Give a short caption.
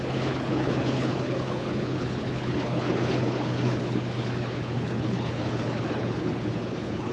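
Steady wind and water noise.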